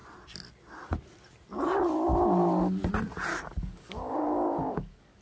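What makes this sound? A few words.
kitten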